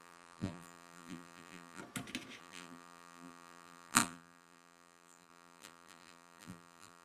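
Steel pliers clicking and scraping on the terminals of an amplifier's power transformer while working a thermal fuse out from between the windings: scattered small clicks, with the sharpest one about four seconds in.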